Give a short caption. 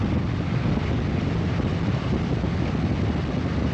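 Wind rushing over the microphone and a motorcycle engine running at highway speed.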